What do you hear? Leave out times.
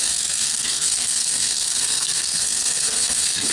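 A few knocks in the stainless steel kitchen sink.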